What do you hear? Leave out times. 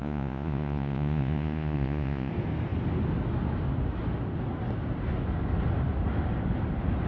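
Trams running on street tracks with road traffic.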